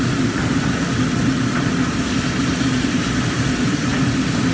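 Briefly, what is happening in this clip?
Kitchen range hood exhaust fan running with a steady, even hum.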